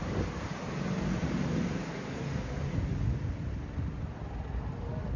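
Go-kart running around the track, with steady wind noise on the microphone.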